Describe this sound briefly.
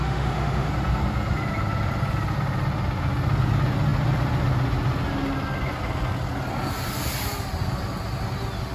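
Heavy log trucks' diesel engines running as they pull through.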